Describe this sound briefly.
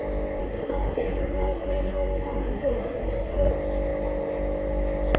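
Steady mechanical hum over a constant low rumble.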